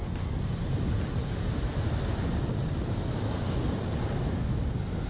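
Small surf waves breaking and washing up a sandy beach, mixed with wind buffeting the microphone as a steady low rumble.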